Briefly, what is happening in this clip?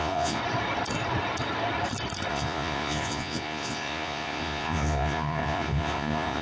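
Ride noise heard from inside a moving road vehicle.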